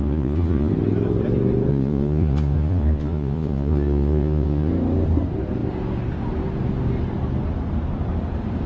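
Busy city street ambience: road traffic going by and passers-by talking, with a low steady hum through roughly the first half.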